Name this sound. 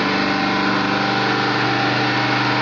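boat engine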